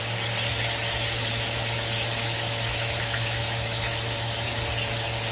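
Steak frying in butter in a pan, a steady even sizzle, with a constant low hum underneath.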